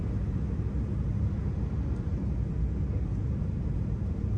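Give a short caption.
Steady airliner cabin noise: a loud, even low rumble of the jet engines and airflow on the fuselage.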